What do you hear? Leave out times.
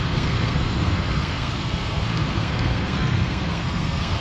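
Toyota Supra (A90) with an aftermarket downpipe and E50 tune idling, a steady low rumble that holds even throughout.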